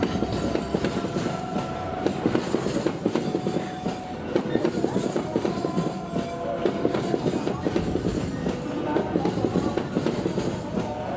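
Container freight train's loaded flat wagons rolling past close by: a steady heavy rumble, with wheels clacking over the rail joints in a quick, uneven run of clicks.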